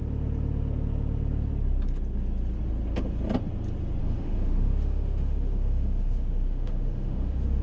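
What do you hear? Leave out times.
Van engine and tyres heard from inside the cab while rolling slowly over a dirt lot: a steady low rumble.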